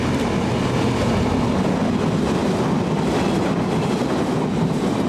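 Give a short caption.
A train of empty flat wagons rolls past close by: steady noise of steel wheels on the rails, with a few clacks as the wheels cross rail joints.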